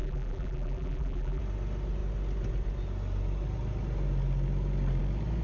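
Deutz-Fahr Agrotron M610 tractor's six-cylinder diesel engine running steadily, pulling a plough, heard from inside the cab. Its note shifts slightly about four seconds in.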